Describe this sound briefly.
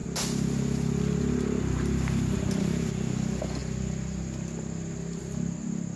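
Insects droning steadily at a high pitch.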